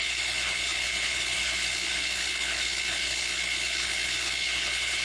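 Grizzly G0704 (BF20) benchtop milling machine's 750 W DC motor and spindle running unloaded in high gear at top speed, about 3200 rpm, with a steady high whine.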